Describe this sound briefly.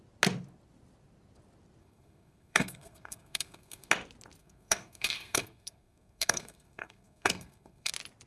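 Flint knapping: a hammerstone striking the edge of a flint core, sharp glassy clinks and knocks in irregular runs of several strikes with short pauses between.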